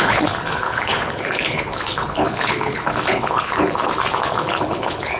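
Mutton curry bubbling faintly in a kadhai, sloshing as a wooden spatula stirs it, with a single knock about half a second in.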